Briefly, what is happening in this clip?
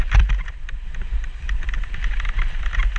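Mountain bike ridden fast down a rough dirt singletrack: the tyres rumble over dirt and roots, and the bike rattles with sharp knocks over bumps. Wind buffets the camera's microphone throughout.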